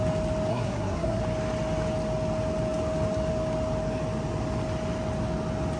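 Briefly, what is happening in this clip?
Electric inflatable blower running steadily, filling a large inflatable water slide with air: an even rush of air with a steady hum-like whine on top.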